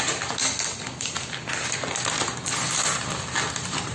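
Clear plastic binder envelope crinkling as euro banknotes and coins are slipped inside by hand, with scattered light clicks and rustles.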